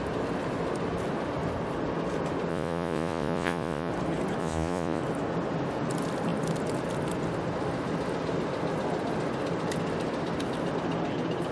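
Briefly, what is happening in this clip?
Steady low rumbling background noise that does not change.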